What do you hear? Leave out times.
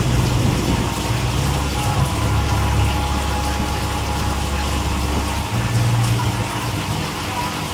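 Steady running water from an aquarium's circulation.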